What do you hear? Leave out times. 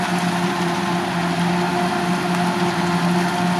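Krone BiG X 530 self-propelled forage harvester chopping maize, its engine, cutterhead and blower running steadily, with the tractors hauling the silage trailers alongside.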